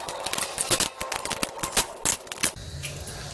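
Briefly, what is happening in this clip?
Eggs being cracked one after another on a stainless steel mixing bowl: a run of sharp cracks and shell clicks.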